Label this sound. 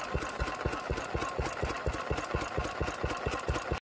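stationary engine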